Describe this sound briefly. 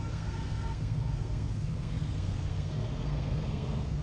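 Car engine running steadily as the car rolls slowly in traffic: a steady low drone.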